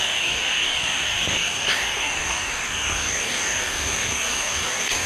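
Steady outdoor ambience: a constant high insect drone over a soft wash of light rain, with two faint clicks, one about one and a half seconds in and one near the end.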